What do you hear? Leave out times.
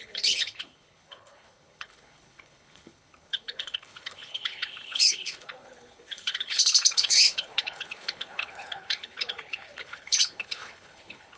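Caged Java sparrows calling: a scatter of short, sharp chirps and clicks.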